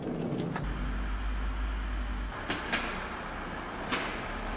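Volkswagen T4 California camper van running in a car park, a steady rumble with a low hum, broken by a few sharp clicks and knocks.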